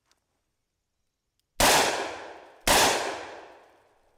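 Two quick double-action shots from a 2½-inch Smith & Wesson Combat Magnum (Model 19) .357 Magnum revolver, about a second apart, each very loud and followed by a fading echo.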